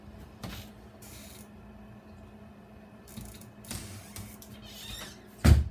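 Rustling and handling noises from a person moving close to the microphone, over a steady low hum. A single loud thump comes near the end.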